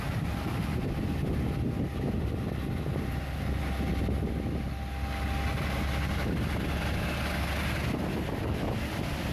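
Diesel semi-truck engine rumbling as the truck pulls out and drives past close by, the deep rumble swelling from about a third of the way in. A thin steady tone runs under it, and wind buffets the microphone.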